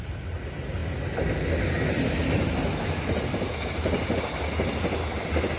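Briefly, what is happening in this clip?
Mugunghwa-ho passenger train, locomotive-hauled coaches, passing on the main line, its wheels rumbling and clattering on the rails.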